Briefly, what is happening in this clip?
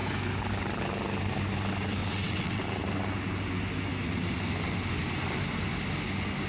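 Orange air ambulance helicopter, an AgustaWestland AW139, flying away after lifting off.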